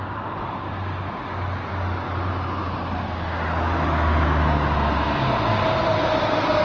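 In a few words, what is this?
road traffic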